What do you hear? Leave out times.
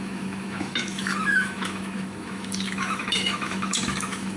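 Fork and knife clinking and scraping on a plate, with scattered sharp clinks and the wet sounds of chewing salad, over a steady low hum.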